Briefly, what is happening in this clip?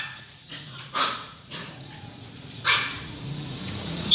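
Great Dane puppies barking while they play.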